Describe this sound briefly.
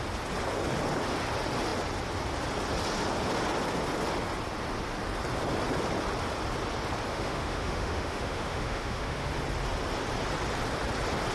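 Sea waves washing.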